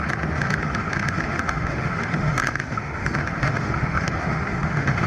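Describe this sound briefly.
ABG VAP moped's small two-stroke engine running steadily under way, heard up close, with scattered light clicks and rattles.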